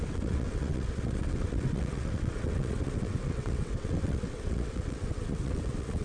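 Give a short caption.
Steady low wind rumble buffeting the microphone of a camera mounted on a Honda Gold Wing 1800 motorcycle travelling at road speed. It stays even throughout, with no change in pace.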